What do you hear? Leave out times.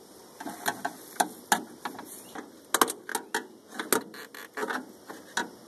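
Screwdriver prying the inner door panel off a classic VW Beetle door: a long run of irregular sharp clicks and knocks as the panel's retaining clips pop loose and the fibreboard panel rattles against the door.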